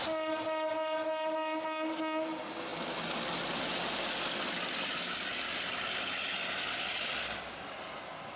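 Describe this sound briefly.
An EMD G12 diesel-electric locomotive running light, with its two-stroke diesel engine growing louder as it approaches.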